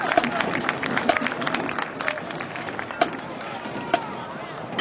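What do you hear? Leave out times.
Stadium crowd clapping and cheering, the applause thinning into scattered claps over general crowd chatter.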